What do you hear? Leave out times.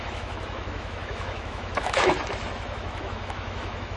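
Water sloshing and splashing as a gold pan full of gravel is swirled and dipped in shallow muddy water and stones are scooped out by hand.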